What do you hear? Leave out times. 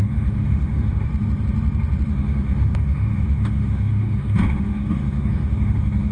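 Renault Clio Williams Group A rally car's four-cylinder engine, heard from inside the cockpit.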